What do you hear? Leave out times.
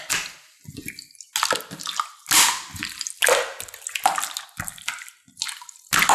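Clear slime mixed with store-bought slime being squeezed and kneaded by hand, giving irregular wet clicks, squelches and small pops. A few pops stand out louder.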